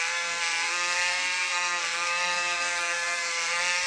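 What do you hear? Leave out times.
McCoy 19 two-stroke model glow engine running steadily on nitro-free fuel, swinging a 9x4 propeller at about 10,500 rpm: a loud, even, high-pitched buzz.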